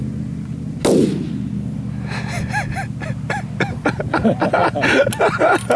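A single rifle shot cracks about a second in, with a short ringing decay, fired at a prairie dog at long range. About a second later excited shouts and gasps follow, over a steady low hum.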